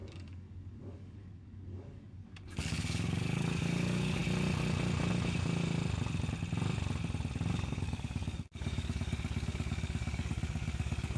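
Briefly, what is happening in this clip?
Ducati 350 Desmo single-cylinder four-stroke being kick-started.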